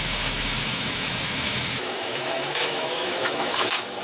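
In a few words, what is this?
frying pan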